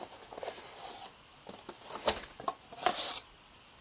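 Cardboard scraping and rustling as an inner cardboard box is slid out of a paperboard retail box, with a string of short clicks and taps. A louder scrape comes about three seconds in.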